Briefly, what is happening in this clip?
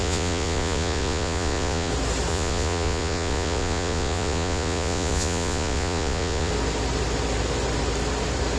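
Steady hum and hiss of a running fan.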